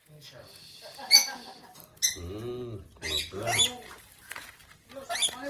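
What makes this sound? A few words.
lorikeet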